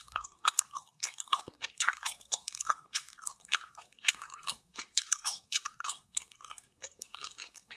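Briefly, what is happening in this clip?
Gum chewing close to the microphone: a steady stream of quick, wet mouth clicks and smacks.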